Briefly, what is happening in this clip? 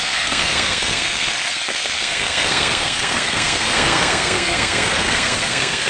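Diced potatoes and tomatoes sizzling hard in hot oil in a steel kadhai, just tipped in, with a steel spatula stirring and scraping them around the pan.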